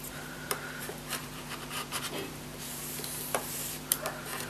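A nail-stamping scraper is drawn across a metal image plate, scraping off excess stamping polish with a faint scratchy rasp. A few soft clicks come from handling the scraper and plate.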